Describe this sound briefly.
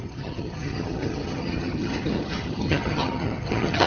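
Goods train of BTPN petroleum tank wagons rolling past, wheels clattering over the rail joints.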